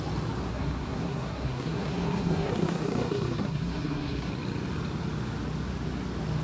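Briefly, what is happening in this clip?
Steady street noise: a motor vehicle's engine running, a low hum that swells slightly now and then, under an even hiss.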